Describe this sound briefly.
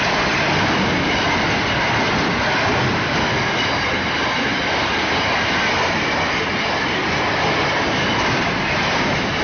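A long intermodal freight train's loaded container wagons rolling past close by, a loud, steady run of steel wheel and rail noise that does not let up.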